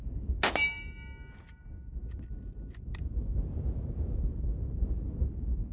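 One rifle shot from a Cimarron Model 1894 lever-action in .30-30 Winchester about a second in, with a hit metal target ringing for about a second after it. A few sharp clicks follow as the lever is worked, all over a steady rumble of wind on the microphone.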